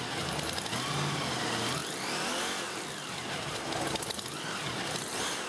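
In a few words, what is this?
car engine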